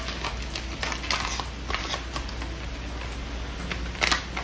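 Kitchen handling sounds: a string of light clicks and taps, with one sharper click near the end, over a low steady hum.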